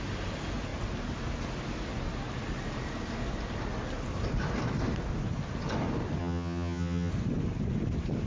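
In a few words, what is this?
wind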